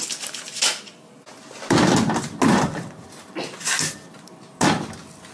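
A series of irregular knocks, bumps and scuffs, about half a dozen, some with a short rustle after them.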